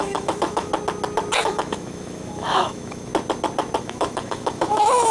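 A baby laughing: runs of rapid staccato pulses, about eight a second, broken by short breathy gasps, ending in a loud high squeal that rises and falls near the end.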